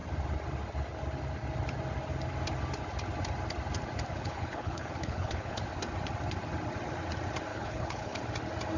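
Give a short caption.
Car engine idling with a steady hum while refrigerant from a can flows into the air-conditioning system, with light ticks scattered through it.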